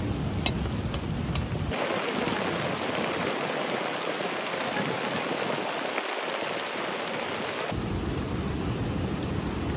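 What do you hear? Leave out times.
Monsoon rain falling steadily.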